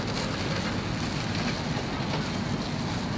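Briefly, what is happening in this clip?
Steady rushing spray of high-pressure fire hoses pouring water onto a burned-out fuel tanker, over a low steady hum.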